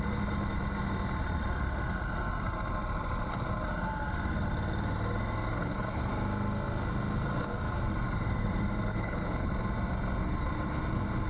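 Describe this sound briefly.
Motorcycle engine running, heard from on board the bike on a gravel track, with its pitch rising and falling several times as the revs change.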